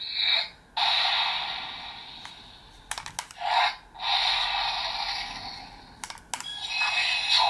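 An SSSS.GRIDMAN Primal Accepter toy bracelet playing its battle-mode sounds from its small speaker. Three clicks of the mode button each set off a short recorded Gridman shout and a rushing attack effect that fades out. Near the end comes the 'Grid Beam!' sound, with sliding tones.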